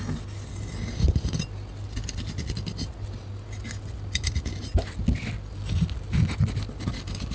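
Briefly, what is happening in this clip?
Chef's knife filleting a small whole fish on a plastic cutting board: irregular taps and scrapes of the blade on the board and cutting through the fish.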